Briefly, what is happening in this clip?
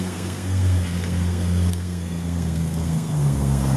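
Jeep Wrangler TJ engine driving up the gravel track toward and past, growing louder as it nears.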